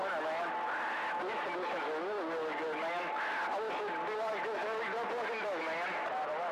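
Garbled, unintelligible voices coming through a CB radio receiver on channel 28, with a steady whistle under them that shifts lower in pitch near the end.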